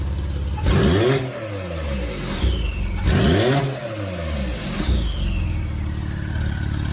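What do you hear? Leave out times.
Car engine running hard and revving up.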